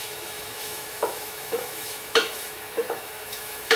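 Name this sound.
spatula stirring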